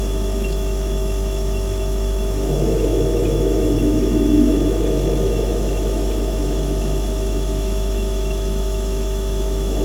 Sound effects > Objects / House appliances
Small hotel refrigerator motor
Small hotel refrigerator running. Recorded on an H2essential.
condenser, hotel, refrigerator, small